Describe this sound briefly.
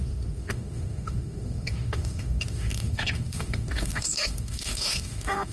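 Dry palm fronds crackling and rustling as they are brushed and pushed aside, over a steady high chirring of insects.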